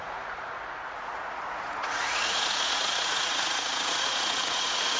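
DeWalt cordless electric chainsaw running and cutting into a thin standing pole. Its motor whine rises in pitch and loudness about two seconds in, then holds steady.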